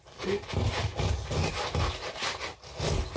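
A kitchen knife sawing through the tough rind of a whole pineapple near its crown: a quick run of short sawing strokes, about four a second, starting about half a second in.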